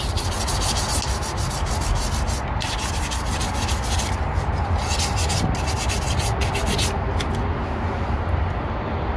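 Sandpaper rubbed in quick back-and-forth strokes over the rusty grooves of a ribbed belt pulley, cleaning the rust off. The scraping stops about seven seconds in, with a short pause near the middle.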